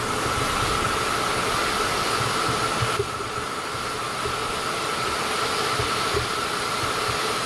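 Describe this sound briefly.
Small one-foot gauge steam locomotive hissing steam steadily, with a steady high tone running through the hiss.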